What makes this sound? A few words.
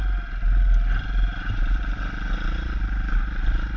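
pit bike engine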